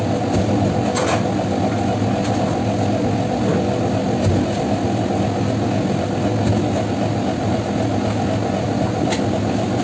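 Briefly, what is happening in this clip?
A machine's steady electric hum, with scattered sharp clicks and knocks of tools on a steel worktable.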